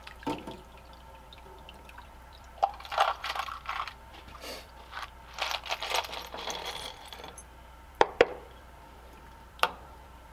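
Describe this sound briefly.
Wire parts basket lifted out of an ultrasonic cleaner's tank of soapy water.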